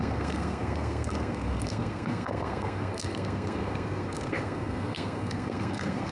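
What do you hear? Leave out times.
A person chewing a mouthful of rice and curry close to the microphone, with wet mouth sounds and scattered sharp clicks.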